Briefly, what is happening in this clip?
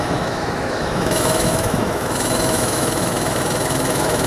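Coleman CT200U-EX mini bike's 196cc single-cylinder four-stroke engine running steadily as the bike is ridden, with wind noise on the microphone.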